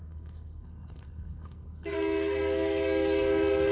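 An approaching diesel locomotive's low engine rumble, then about halfway through a loud, steady air horn blast starts suddenly and holds: the train sounding its horn for the grade crossing.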